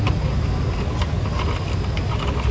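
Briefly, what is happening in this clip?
Cord being wrapped and pulled tight around a wooden pole joint, giving irregular small scratching, rustling and clicking sounds, with faint high chirps in the background.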